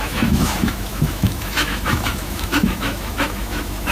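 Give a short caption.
An Alaskan malamute panting faintly in short, irregular huffs while it play-fights on its back.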